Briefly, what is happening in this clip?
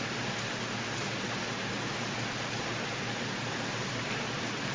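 Steady, even hiss that does not change, with no other events.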